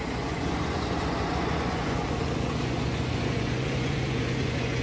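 Large vehicle engine idling with a steady low hum; the hum shifts to a lower, stronger tone about two seconds in.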